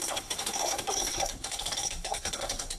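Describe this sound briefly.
Popup camper roof-lift crank being turned by hand, its gearing making rapid, steady clicking as the roof goes up.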